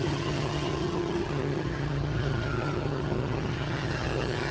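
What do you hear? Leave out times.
Road traffic heard from a moving motorbike: a steady low engine hum with the noise of surrounding cars and motor scooters.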